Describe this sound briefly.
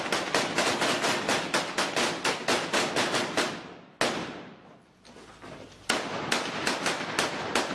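Close automatic gunfire: four long bursts of rapid shots, separated by short lulls.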